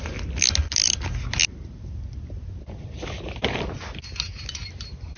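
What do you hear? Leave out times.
Scattered metallic clicks and clacks from steel cable hardware and ratchet-strap buckles being handled.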